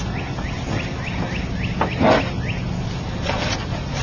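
Chickens calling: a quick run of short, high, rising chirps, then one louder call a little over two seconds in and a fainter one near the end.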